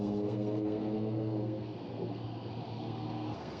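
A motor vehicle engine running with a steady hum, fading after about two and a half seconds.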